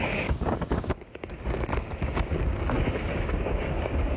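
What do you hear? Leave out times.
Wind buffeting the microphone at an open window of a moving passenger train, over the train's steady running rumble.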